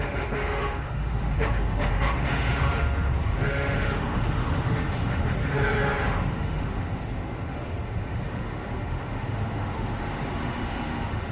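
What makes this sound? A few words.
bus traffic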